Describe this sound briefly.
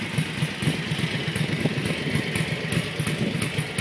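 1983 Ducati 900 Mike Hailwood Replica's air-cooled 90-degree V-twin engine idling steadily.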